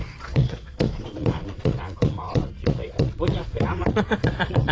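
Kitchen knife chopping green stalks on a wooden plank: a run of sharp, regular chops that speeds up from about two to about four a second.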